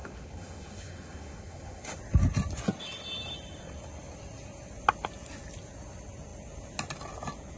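A ladle scooping biryani out of a clay pot and knocking against the clay pot and plate: a few sharp taps and clicks, with a louder, deeper thump about two and a half seconds in.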